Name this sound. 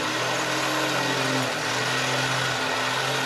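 power drill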